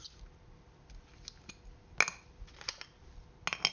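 Clicks and clacks of a Sony FX6 camera body and a Sony 24-70 GM II lens being handled on a tabletop. There is one sharp click about two seconds in and a quick run of clicks near the end.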